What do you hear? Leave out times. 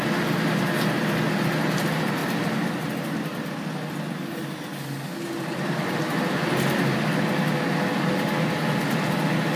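Volvo B10BLE bus's rear-mounted six-cylinder diesel engine running under way, heard inside the cabin near the back.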